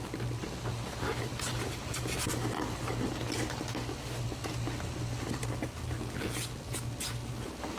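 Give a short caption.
Maltese puppies scuffling and playing, with scattered small taps, scratches and rustles of paws and bodies moving about.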